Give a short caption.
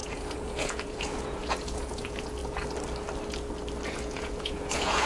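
Cooked rose hip mash being pressed through a wire-mesh sieve with a spoon, thick juice dripping into a stainless steel bowl.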